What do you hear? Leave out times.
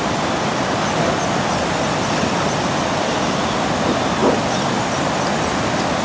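Steady rush of river water tumbling over rocky shoals and a low weir.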